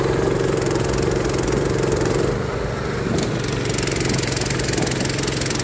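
Small boat's engine running loud and steady at speed, with the rush of the hull through the water.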